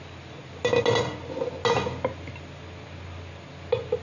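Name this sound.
spoon and pot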